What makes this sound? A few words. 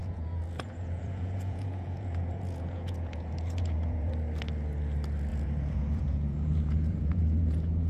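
engine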